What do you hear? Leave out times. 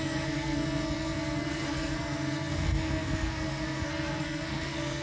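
Small quadcopter drone hovering close by: its propellers make a steady buzzing hum of several tones.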